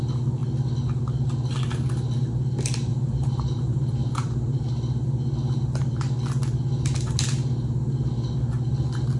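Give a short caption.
A steady low hum with several fainter overtones, with scattered light clicks and scrapes from hands working jalapeño peppers open and scooping them out.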